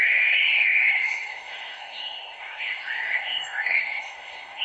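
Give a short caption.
Many birds chirping and calling at once, their short rising and falling calls overlapping in louder clusters, over a steady background hiss.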